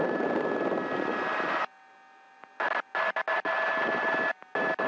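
Helicopter engine and rotor noise heard over the cockpit intercom, a steady noise carrying a steady high tone. It cuts in and out abruptly as the intercom microphone opens and shuts: it drops out about two seconds in, flickers on and off several times around three seconds in, and cuts out briefly again near the end.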